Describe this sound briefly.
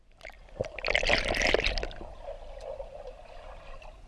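Pool water splashing and sloshing around a camera being dipped in and out of a swimming pool, with muffled underwater gurgling while it is submerged.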